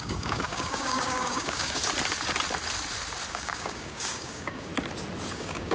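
Electric fat-tire e-bike riding over a dirt trail: a steady rough rush of tyre and wind noise, with a faint wavering whine about half a second in and a few sharp knocks in the second half.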